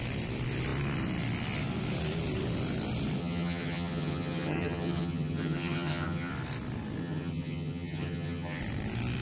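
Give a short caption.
Dirt bike engines revving on a motocross track. They are loud and continuous, with the pitch rising and falling as the throttle opens and closes.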